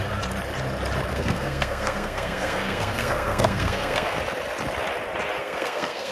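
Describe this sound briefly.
Radio-controlled 8x8 electric model truck driving over loose gravel, its tyres crunching on the stones.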